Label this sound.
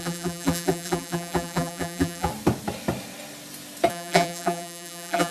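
frying pan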